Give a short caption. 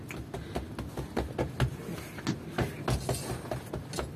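Irregular knocks, clicks and short scrapes of objects being handled.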